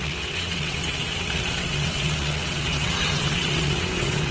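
Pieces of giant trevally frying in oil in a wok over a wood fire, a steady sizzle, with a low steady hum underneath.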